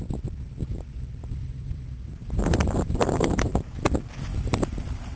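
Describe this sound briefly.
Chevy 4x4 pickup's engine running as the truck works on a steep sand hill, heard as a low rumble from a distance.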